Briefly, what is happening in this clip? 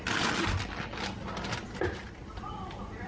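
Plastic bag of ground beef rustling in short bursts as it is handled and lifted out of a steel bowl to be weighed.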